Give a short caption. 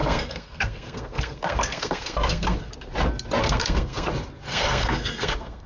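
Scrap car parts clanking and rattling in a pickup bed as a steering column, with its wheel and wiring, is pulled up out of the pile.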